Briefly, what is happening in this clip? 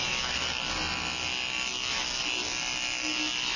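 Electric pet grooming clippers running with a steady buzz as they trim a dog's fur.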